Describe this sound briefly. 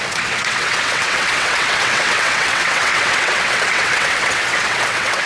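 Congregation applauding.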